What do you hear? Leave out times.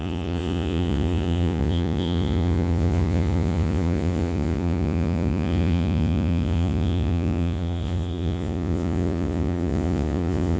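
Auto-rickshaw's small engine running steadily while the rickshaw drives along, heard from inside the open cabin.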